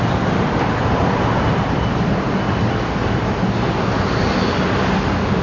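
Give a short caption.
Steady, continuous road traffic noise with no single vehicle standing out.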